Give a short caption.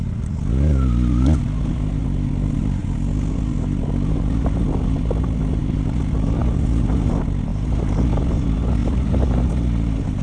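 Motorcycle engine running at low trail speed, with a few short throttle blips along the way.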